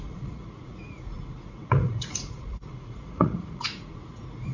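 Thick vegetable stew being stirred in a steel pan with a wooden spoon, faint: a few short wet squelches and soft knocks, about four in all, the loudest about two seconds in.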